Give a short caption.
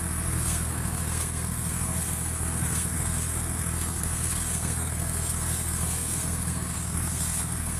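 Air compressor running steadily with a low, even drone, blowing air down a borewell so that water is air-lifted up the pipe and gushes out of its top with a steady hiss.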